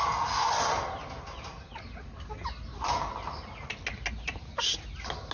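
Black game chicken clucking low as it moves about its pen, with a loud rustling burst about a second in and a quick run of sharp clicks in the last two seconds.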